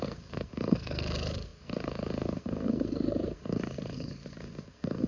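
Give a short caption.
Calico cat purring close to the microphone.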